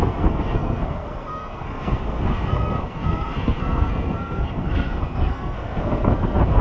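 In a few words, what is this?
variometer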